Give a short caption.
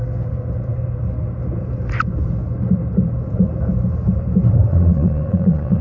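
Running noise of a limited express train heard from inside the carriage: a steady low rumble with a faint steady tone that rises slightly.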